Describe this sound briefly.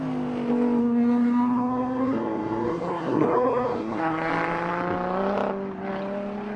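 Sports cars on a race circuit accelerating out of a corner one after another, among them an Ariel Atom and a red Corvette. The engines climb in pitch and drop back at quick upshifts, again and again.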